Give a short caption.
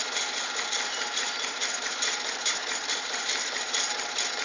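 Front-loader farm tractor's engine running steadily, with a fast, even clatter.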